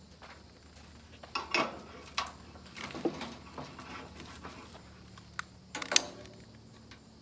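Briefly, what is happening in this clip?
Cookware and utensils handled at a camp stove: scattered clinks and knocks of pans and utensils.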